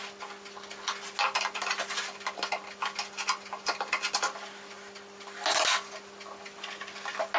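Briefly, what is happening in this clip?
Light, irregular clicks and taps of small wooden pieces being handled and pressed into place by hand: a split-off chip being fitted back into a pine board, with a few sharper knocks among them. A faint steady hum lies underneath.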